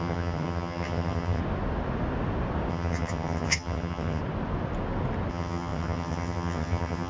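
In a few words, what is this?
ambient noise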